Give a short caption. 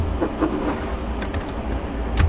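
Scattered sharp plastic clicks and snaps as a plastic pry pick works the Samsung Galaxy Tab SM-T800's screen away from its frame.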